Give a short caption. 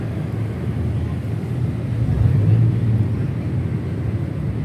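Steady low rumble of distant city road traffic.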